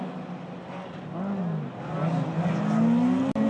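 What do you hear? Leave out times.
Rallycross cars racing: engines revving hard, their pitch climbing and dropping over and over through gear changes and lifts.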